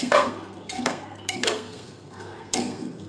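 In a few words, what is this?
spoon stirring pot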